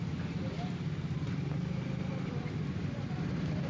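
Motorcycle engine idling close by, a steady low hum that holds on without revving.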